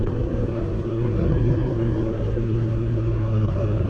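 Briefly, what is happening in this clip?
Honda CB750 cafe racer's air-cooled inline-four engine running at a steady cruising pace while the bike is ridden, with wind noise on the handlebar-mounted microphone.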